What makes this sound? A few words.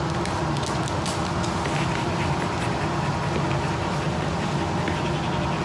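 footsteps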